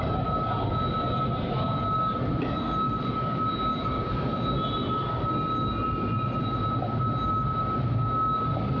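Motorcycle engine running steadily with road and wind noise while riding in traffic, under a steady high-pitched whine.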